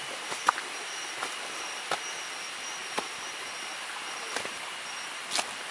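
Footsteps crunching on dry leaf litter, a sharp crackle about once a second, over a steady high insect drone that stops near the end.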